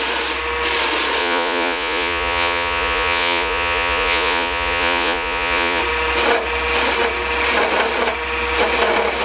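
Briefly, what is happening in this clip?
Electric mini wood lathe running with a steady motor whine while a hand-held chisel cuts a spinning wooden spindle.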